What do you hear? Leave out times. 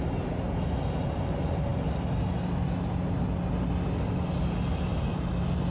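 Steady low engine drone with several humming tones over a haze of distant traffic-like noise.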